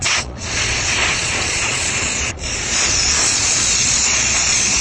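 Aerosol can of Rust-Oleum spray paint hissing as it sprays paint through a stencil: a short spurt, then a long spray with a brief break about two and a half seconds in.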